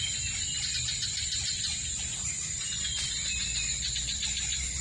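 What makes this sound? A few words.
bird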